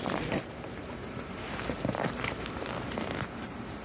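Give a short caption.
A yellow padded mailer envelope being handled and worked open by hand, crinkling and crackling in two bursts of sharp crackles.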